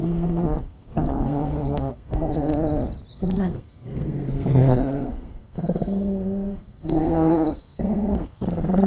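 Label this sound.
cat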